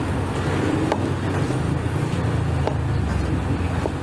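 A cleaver strikes a wooden chopping board three times, about one to two seconds apart, as it cuts slices of pork, over a steady low rumble of street traffic.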